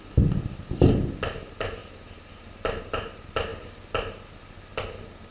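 Chalk tapping and scraping on a blackboard as an equation is written: about nine short, irregular taps, the loudest about a second in.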